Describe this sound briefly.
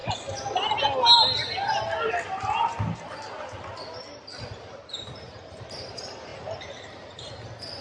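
Basketball bouncing on a hardwood gym floor, with players and spectators calling out over it.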